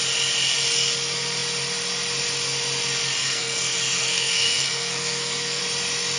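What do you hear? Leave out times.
Electric drill motor spinning an abrasive disc while a steel file is ground against it: a dense grinding hiss over the motor's steady whine.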